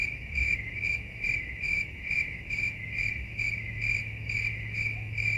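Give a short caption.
Insect chirping, cricket-like.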